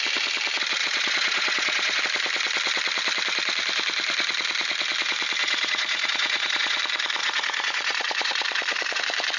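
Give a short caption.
A machine running with a rapid, even rattle of fast repeated strikes.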